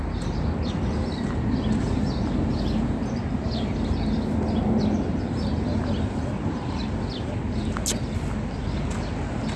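Steady wind buffeting the microphone, with small birds giving many short, high chirps over it. A single sharp click comes near the end.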